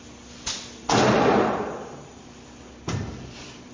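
Pneumatic nail gun firing nails to tack a plywood sheet to a wooden frame. One loud shot comes about a second in and rings out for about a second. Lighter clacks come just before it and twice more near the end.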